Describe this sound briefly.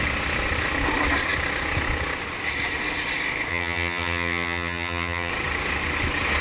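Four-stroke kart engine running at speed, heard from onboard together with a rush of wind and track noise.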